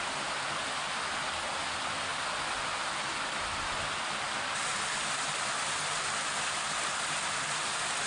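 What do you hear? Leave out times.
Steady rushing of a fast, rocky river running over stones.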